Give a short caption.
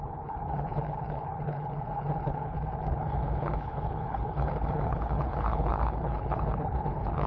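Steady rumble and hum of a bicycle ride on an asphalt road, picked up by a bike-mounted camera.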